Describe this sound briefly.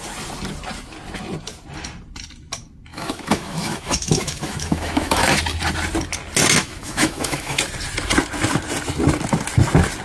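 Cardboard box and packaging being opened by hand: rustling, crinkling and tearing, with a few sharp knocks.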